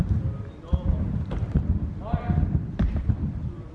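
Someone bouncing on a trampoline: a run of irregular low thumps from the bed and the landings, with a short voice about two and a half seconds in.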